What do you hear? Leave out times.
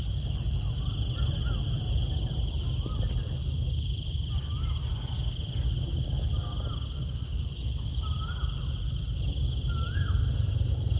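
A steady insect chorus, crickets chirring, runs throughout.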